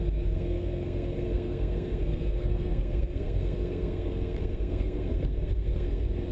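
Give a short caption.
A vehicle engine running steadily as it drives over a rough dirt track, heard from inside the cabin: a constant engine hum over a low rumble of tyres and suspension on the ruts.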